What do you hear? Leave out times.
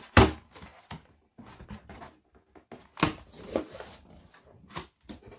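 Scissors cutting clear packing tape on a cardboard box and the tape tearing away, with rustling, crinkling and scattered sharp clicks as the box is handled and its flaps pulled open.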